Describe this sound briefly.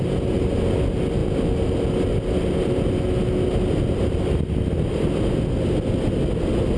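Suzuki GSX-R600's inline-four engine running at steady road speed under heavy wind rush.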